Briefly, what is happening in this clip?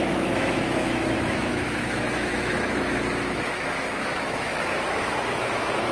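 Drum wood chipper running loud and steady, its motor hum under a dense rapid clatter of wood scraps and offcuts being fed in and chipped.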